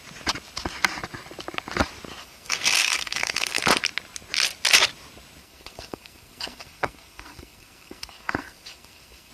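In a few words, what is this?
plastic bag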